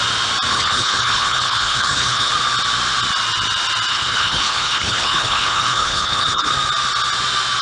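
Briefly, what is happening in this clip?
MJX X101 quadcopter's motors and propellers in flight, heard from on board: a loud, steady high whine whose pitch dips and recovers several times.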